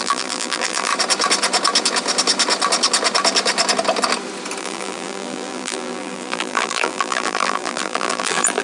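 Socket ratchet with an extension clicking rapidly and evenly for about four seconds as it spins the headlight mounting bolts out. Then come scattered sharp clicks and knocks from the tool and the headlight housing being handled.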